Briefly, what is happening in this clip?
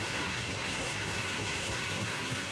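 Passing train running on the rails, its wheels clicking in a rapid even rhythm over the rail joints, the sound fading steadily as the train moves away.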